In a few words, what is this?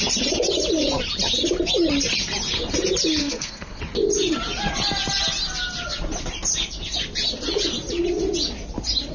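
pigeon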